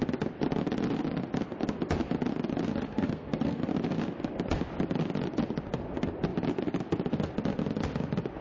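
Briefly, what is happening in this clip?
Daytime fireworks barrage.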